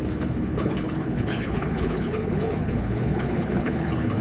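Mini excavator's diesel engine running steadily while the machine travels on its crawler tracks, with a rapid, irregular clatter of the tracks.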